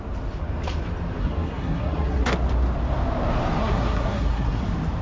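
Street traffic with a city bus passing close by: a low engine and tyre rumble that swells over the second half. A single sharp click about halfway through.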